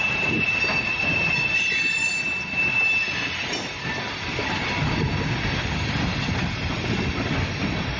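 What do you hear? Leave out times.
Loaded coal hopper cars of a CSX freight train rolling past with steady wheel-on-rail noise and clatter.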